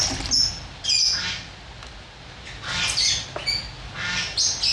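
A bird calling with loud, short, high chirps and squawks, in several quick clusters.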